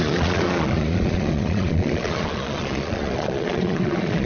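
Small waves washing and breaking onto a muddy shore, with wind buffeting the microphone, loudest in the first two seconds. A steady low hum runs underneath.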